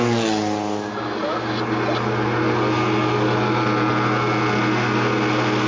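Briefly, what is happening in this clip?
Fiat 126's air-cooled two-cylinder engine driven hard in a race run, its note climbing under acceleration and dropping at each lift-off and gear change over and over. The sound jumps abruptly a few times.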